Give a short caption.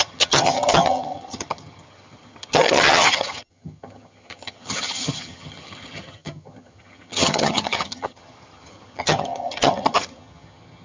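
A car tyre rolling over and crushing disposable plastic lighters, which crack and snap sharply several times.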